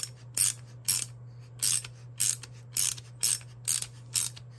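Ratchet socket wrench clicking as it slowly turns the feed screw of a copper-tube flaring tool, about two sharp clicks a second, driving the flaring cone into the end of the copper pipe.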